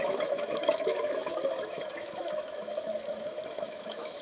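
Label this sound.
scuba bubbles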